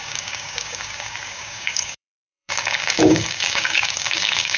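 Green chillies and garlic frying in hot sesame oil in a clay pot: a quiet, steady sizzle with scattered crackles. It cuts out completely for about half a second just after the middle, then returns with the scrape and clicks of a steel spoon stirring the chillies.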